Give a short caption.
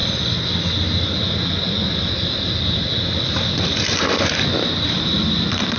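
Crickets chirring steadily in one continuous high-pitched band.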